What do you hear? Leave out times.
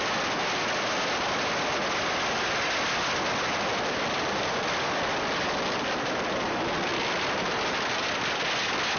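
A long string of firecrackers going off in one continuous, very loud, dense crackle.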